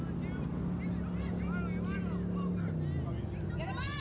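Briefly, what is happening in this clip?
A steady low motor drone that rises and falls in pitch a few times.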